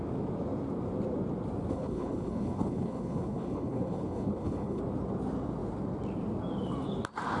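Steady outdoor background noise with no distinct events, broken by one sharp crack near the end.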